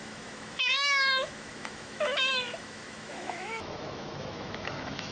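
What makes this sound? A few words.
cat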